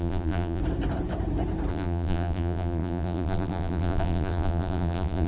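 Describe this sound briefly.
Paintbrush strokes scratching faintly on a canvas over a steady low background hum.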